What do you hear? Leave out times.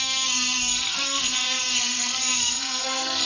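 Hand power tools and a welder working on steel exhaust tubing.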